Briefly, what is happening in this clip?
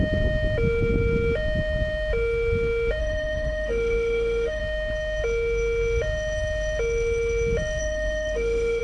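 Railway level-crossing warning alarm sounding with the barrier down.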